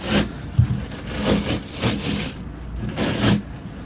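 Carpet being peeled and torn off a wooden speaker cabinet where it is held by adhesive: a series of irregular rasping rips, with a low thump about a second in.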